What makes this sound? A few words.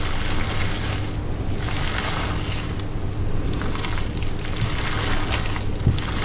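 water dripping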